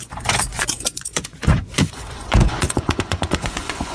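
Rattling and clicking as loose objects are handled inside a car, with a few louder knocks. About three seconds in, a rapid, even run of clicks begins, several a second.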